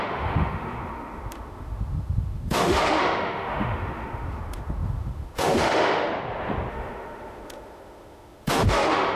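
Ruger-57 pistol firing 5.7x28mm rounds: three single shots about three seconds apart, each followed by a long echo fading away. The echo of a shot fired just before is still dying away at the start.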